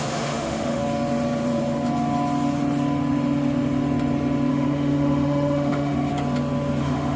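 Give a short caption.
Engine of truck-mounted drain-cleaning equipment running steadily with a constant hum.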